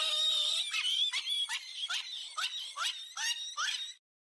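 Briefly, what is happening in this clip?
Loud, high-pitched squealing cries repeated in quick succession, many sweeping upward in pitch.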